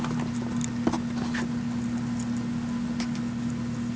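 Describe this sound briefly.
Dwarf hamster eating seeds and grains from a plastic dish: many tiny crunching clicks as it cracks and chews, over a steady low hum.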